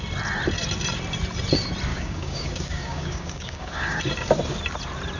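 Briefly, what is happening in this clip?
House crows giving a few short, separate caws while they feed, with sharp taps of beaks pecking at food in clay bowls.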